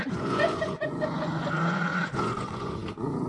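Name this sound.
dog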